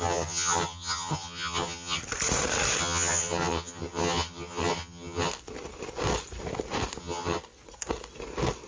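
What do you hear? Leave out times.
Close-up biting and chewing of a large chunk of white, snowy-textured ice: dense, continuous crunching and crackling.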